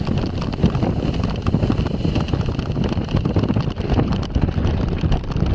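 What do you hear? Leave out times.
Continuous rumble and rattle of a gravity-driven bobsled car running fast along its tubular metal rail track, with wind buffeting the microphone.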